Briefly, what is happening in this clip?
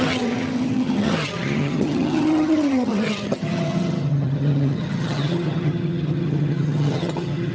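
Porsche 911 GT3 race car's flat-six engine running.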